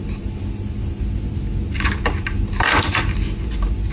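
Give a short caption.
AAA batteries being fitted into a Brother P-touch label maker's plastic battery compartment: several faint, scattered clicks and taps as they are pressed in against the spring contacts.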